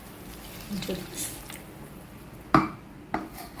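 Wet ground coconut paste being tipped and scraped from a mixer-grinder jar into a frying pan, with two sharp knocks against the pan in the last second and a half.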